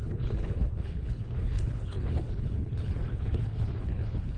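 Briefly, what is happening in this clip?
Mountain bike ridden fast over a dry, stony dirt singletrack: a steady rumble of wind buffeting the camera microphone.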